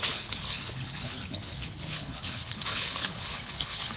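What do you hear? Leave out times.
Dry fallen leaves crunching and crackling underfoot in a steady run of small crackles, as someone walks over thick leaf litter.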